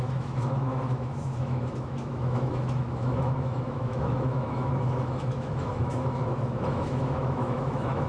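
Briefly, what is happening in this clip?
Tram running along its line, heard from inside the passenger car: a steady low hum of the traction motors under the rolling of wheels on rail.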